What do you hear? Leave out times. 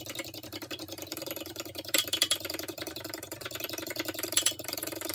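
A spoon whisking cake batter briskly in a dish, a fast run of clinking and scraping against the sides, with a few louder bursts of strokes.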